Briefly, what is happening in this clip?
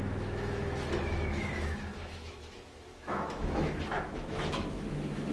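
Vintage Otis traction elevator's hoist motor humming as the car slows to a stop at the floor.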